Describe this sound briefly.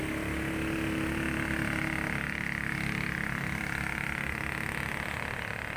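Motorcycle engine running close by, its pitch swelling slightly a couple of times.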